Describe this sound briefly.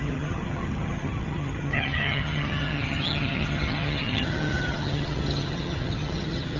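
Background ambience: a steady low rumble.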